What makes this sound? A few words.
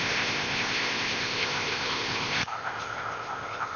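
coffee maker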